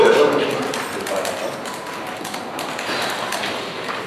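A brief voice at the start, then a pause filled with low room murmur and faint light tapping.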